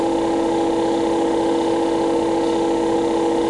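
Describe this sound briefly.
A bird chirps repeatedly against quiet.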